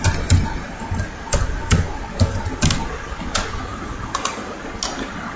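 Computer keyboard keys pressed one at a time as a word is typed slowly: about a dozen separate sharp clicks, unevenly spaced.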